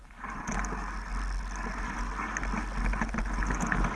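Mountain bike rolling down a dirt trail: wind rumbling on the microphone, with the tyres crunching over loose dirt and the bike rattling in short clicks, getting louder as speed builds from about half a second in.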